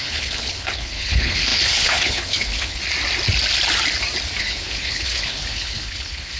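Small waves washing onto a sandy beach, the surf swelling twice, about one and a half and three and a half seconds in.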